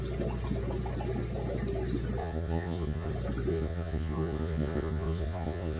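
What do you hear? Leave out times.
Dwarf rabbit chewing a piece of dried apple, a fine continuous crunching over a steady low hum.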